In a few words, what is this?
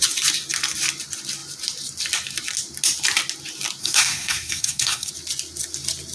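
plastic packaging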